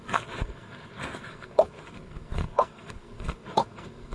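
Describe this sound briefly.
Close-up ASMR mouth sounds at the ear: soft lip clicks.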